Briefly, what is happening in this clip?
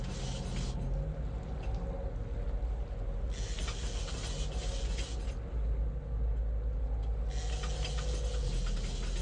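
A boat engine runs steadily with a low rumble.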